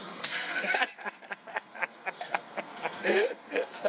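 Homemade pedal drive built from an angle grinder's gearbox, turned by foot pedals through a chain and sprocket, clicking in a rapid series as it spins.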